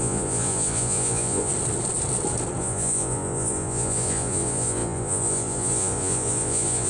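Crinkly rustling and swishing of a feathered, tinselled cat wand toy being waved over a kitten, in quick irregular strokes.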